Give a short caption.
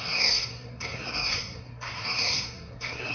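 Robot wrist servo motor whining as it swings the hand back and forth through 180 degrees.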